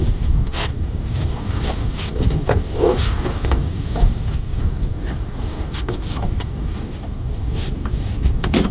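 Scattered clicks and knocks of fishing gear being handled on a small boat, over a steady low rumble.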